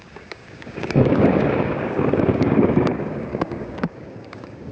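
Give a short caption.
Rain falling, with single drops ticking sharply close by throughout.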